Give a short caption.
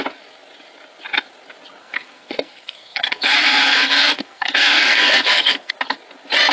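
Cordless drill-driver driving screws into a pine drawer frame to fix metal drawer slides.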